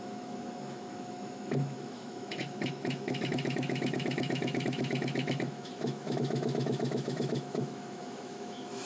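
Pneumatic stack of a Seeburg Model K player piano, its pneumatics clicking open and shut in rapid repetition, about ten clicks a second, in two runs lasting a few seconds each. A single sharp click comes just before the first run.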